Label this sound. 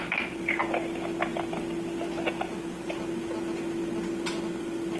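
clicks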